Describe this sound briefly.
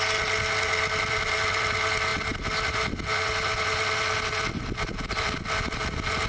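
Europea Tiratutto 125 electric hoist motor running steadily, winding the new 3 mm steel cable onto its drum; a constant hum with a steady whine.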